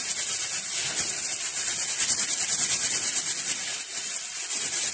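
Plastic-gloved, oiled hands rolling and spreading a rope of date paste on a plate: a steady rubbing, hissing swish of plastic against the paste and plate.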